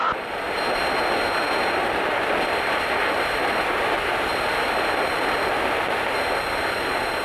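Steady rushing cabin noise of a Cessna 172 climbing out after takeoff, engine and airflow blended into an even hiss. It cuts in suddenly from near silence with a click and a brief tone.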